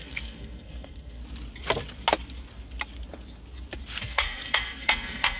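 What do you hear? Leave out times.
A knife being batoned through a stick of firewood.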